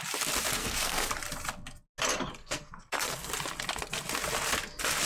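Plastic padded mailing envelope crinkling and rustling as it is handled, in several stretches with brief pauses, loudest near the end.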